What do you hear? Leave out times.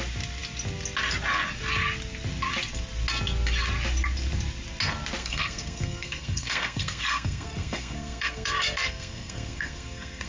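Minced garlic sizzling in hot oil in an aluminium wok, with a metal ladle stirring it and scraping and tapping against the pan at irregular moments. The garlic is frying toward golden brown.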